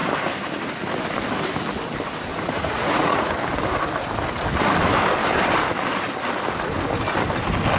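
Skis sliding and scraping over packed snow in a continuous rushing hiss, swelling to its loudest about four and a half seconds in.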